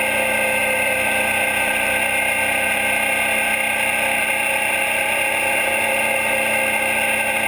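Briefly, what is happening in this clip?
2012 Suzuki DL650 V-Strom's 645 cc V-twin engine running steadily at cruising speed, heard close up from the engine guard, over wind and road noise.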